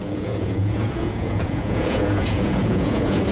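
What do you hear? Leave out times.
Diesel locomotive engine running as the locomotive and a covered hopper car roll along the track, with wheel and rail noise.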